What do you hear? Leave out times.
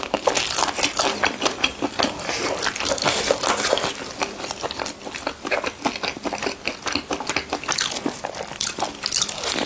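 A person biting into and chewing sauce-glazed fried chicken wings: an irregular run of sharp bites and chewing clicks, with louder bites now and then.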